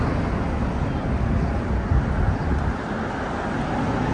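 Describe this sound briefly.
Street traffic: cars passing along the road one after another, each swelling and fading over a steady background hum.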